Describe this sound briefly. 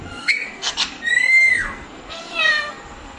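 Alexandrine parakeets calling.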